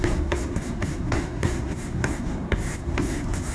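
Chalk rubbing on a chalkboard in quick back-and-forth shading strokes, about four or five strokes a second, quiet.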